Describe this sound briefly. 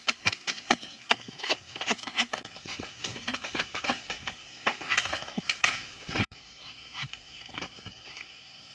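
Dry leaves and twigs crackling and snapping in quick, irregular clicks as a patch of jungle ground is cleared by hand.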